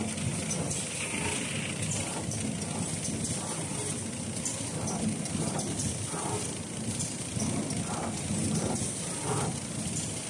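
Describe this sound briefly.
Automatic facial tissue bundling machine and its conveyor running: a steady high hiss with frequent light, irregular clicks and knocks from the mechanism.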